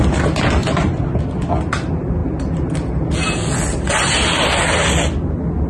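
IKEA 365+ stainless-steel cook's knife slicing through a catalogue page to test its sharpness: a papery hiss that starts about three seconds in and lasts about two seconds. Before it, a few light clicks and rustles of the paper being handled.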